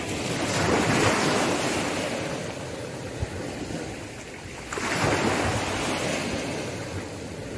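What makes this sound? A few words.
sea waves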